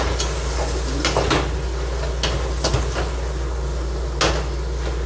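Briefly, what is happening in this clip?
A utensil clicking and scraping against a stainless steel pot as cubed eggplant is stirred: scattered light knocks.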